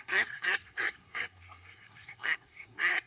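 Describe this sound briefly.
A series of animal calls in three stretches. First come high chirping calls.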